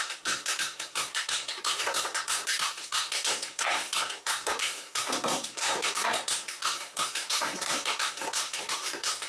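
Apples slapping into a man's hands as he juggles them and takes crunching bites out of one mid-juggle: a quick, steady run of sharp taps, about five or six a second.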